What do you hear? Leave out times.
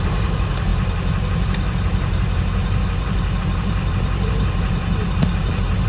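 A car engine running at low revs, heard from inside the cabin as a steady low hum, with a few faint clicks.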